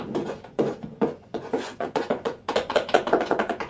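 Silicone spatula stirring thick, sticky chocolate brownie batter in a saucepan: a quick, irregular run of wet clicks and smacks.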